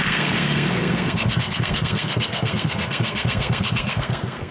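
Jialing motorcycle engine running with a quick, even putter of about a dozen beats a second, fading toward the end.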